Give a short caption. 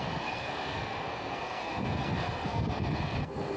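SNCF passenger trains of Téoz coaches passing close at speed: loud, steady rolling noise of wheels on rail.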